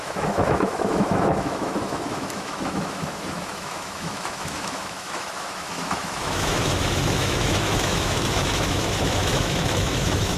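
Thunder rolling, loudest about a second or two in and slowly fading; then, about six and a half seconds in, the steady hiss of a heavy downpour of rain sets in abruptly.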